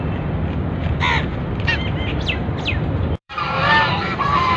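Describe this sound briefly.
Domestic geese and ducks calling.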